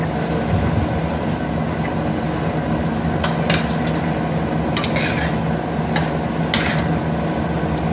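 Spoons or forks clinking against plates a few times while food is served and eaten, over a steady low hum.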